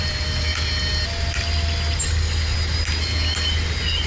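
A low steady hum with four faint, sharp clicks scattered through it.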